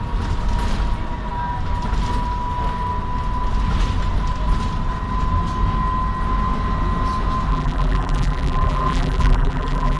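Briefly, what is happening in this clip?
Inside a moving city bus: a steady low rumble of the ride with a steady high whine running over it, and faint rattles and creaks from the cabin.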